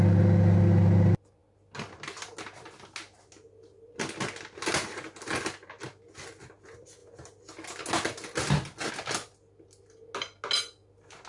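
Microwave oven running with a loud, steady hum that cuts off abruptly about a second in. After that come irregular rustles and knocks of a plastic bag of frozen king prawns being handled.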